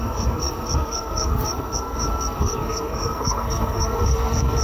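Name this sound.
cricket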